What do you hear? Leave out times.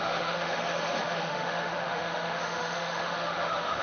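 Electric motor of a radio-controlled amphibious vehicle running at a steady whine as it drives through water.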